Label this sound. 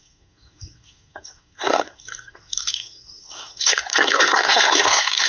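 water splashing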